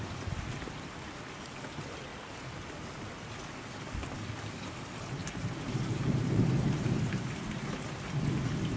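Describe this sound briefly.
Steady rain pouring down through a thunderstorm.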